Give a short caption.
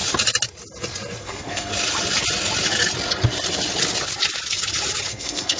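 Pots, pans, lids and a Thermomix's steel mixing bowl clattering and clinking in a stainless-steel kitchen sink as they are washed and moved about. The sound comes in choppy snatches, cutting out completely a few times.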